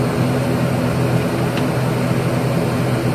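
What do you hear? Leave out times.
ATR 72-600's Pratt & Whitney PW127 turboprop engines running with a steady drone.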